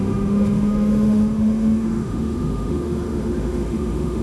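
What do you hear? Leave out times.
Steady engine and airflow roar inside a jet airliner's cabin on descent with the flaps extended, carrying a steady engine hum.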